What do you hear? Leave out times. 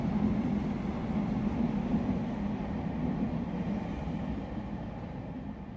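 Sotetsu 8000 series electric train, re-equipped with a Hitachi IGBT VVVF inverter, pulling out of the station.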